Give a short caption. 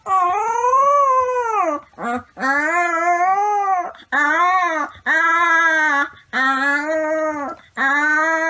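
A puppy yipping and whimpering in quick short cries.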